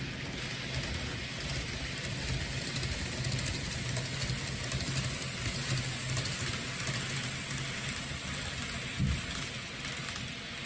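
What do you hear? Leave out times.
N gauge model train running along the layout track.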